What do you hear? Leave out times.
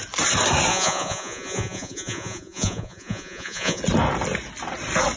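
Wooden spoon stirring and scraping a roasted-flour halva mixture in a frying pan.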